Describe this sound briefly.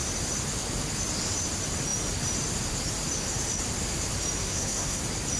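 Steady background hiss with a continuous, high-pitched, faintly flickering chirring of insects.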